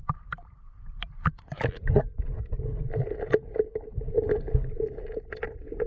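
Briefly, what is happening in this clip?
River water sloshing and gurgling against a camera bobbing at the waterline, with many sharp splashes and knocks.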